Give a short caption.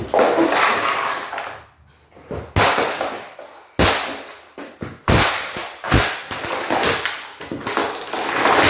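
Onix plastic box fan being smashed with a golf club on a concrete floor: about half a dozen hard hits at irregular spacing, each with plastic cracking and broken pieces clattering.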